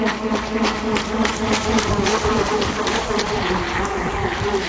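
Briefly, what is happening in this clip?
Radio-controlled power boat's small motor buzzing steadily as the boat runs across the water, its pitch wavering a little, with scattered short crackles.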